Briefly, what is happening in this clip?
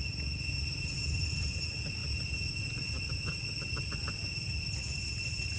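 Steady, high-pitched drone of insects.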